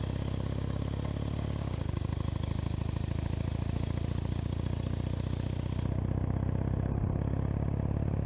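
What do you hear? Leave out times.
1920 Douglas flat-tank motorcycle's flat-twin engine restarting after a stall: a few clicks.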